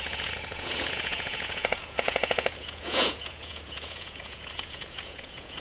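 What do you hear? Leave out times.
Airsoft gun firing: two single shots.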